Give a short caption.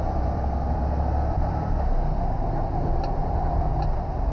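Heavy truck's diesel engine and road noise heard inside the cab while driving slowly, a low drone that swells and eases several times as the truck pulls and slows.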